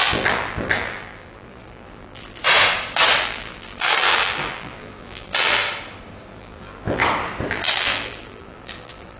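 10 m match air pistols fired by several shooters one after another: about nine sharp pops at irregular spacing over several seconds, each with a short echoing tail in the hall.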